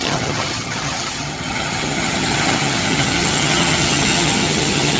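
Heavy surf washing onto a sandy beach: a steady wash of breaking waves that builds slowly. A brief dropout cuts the sound at the very start.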